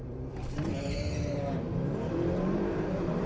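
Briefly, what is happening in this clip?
Inside the cabin, a Honda Accord Sport's 2.0-litre turbocharged four-cylinder accelerating hard down a drag strip under heavy road rumble, its note rising through each gear of the 10-speed automatic and dropping at every shift.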